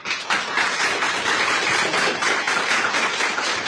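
Audience applauding: many hands clapping densely and steadily, starting a moment in.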